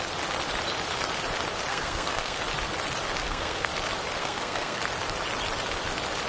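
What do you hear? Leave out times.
Steady rain falling, an even hiss of drops on surfaces, with a few soft low thumps.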